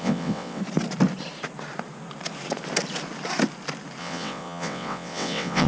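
Scattered light knocks and rustles of a child's balance bike being lifted out of a car boot and set down on snow. About five and a half seconds in, a single loud thump, the car's tailgate being shut.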